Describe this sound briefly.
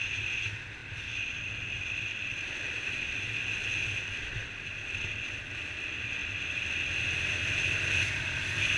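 Wind rushing over a motorcycle-mounted camera's microphone with the Honda CBR125's single-cylinder engine running underneath as the bike rides along.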